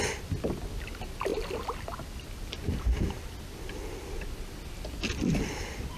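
Water lapping and sloshing against a small boat's hull, with a few soft knocks and splashes.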